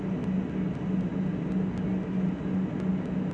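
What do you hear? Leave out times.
Airbus A320's jet engines running at taxi power, heard from inside the cabin over the wing: a steady low drone.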